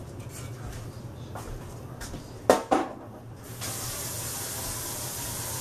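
A metal cake pan clanks down with a brief ring about two and a half seconds in. About a second later a kitchen tap starts running in a steady stream.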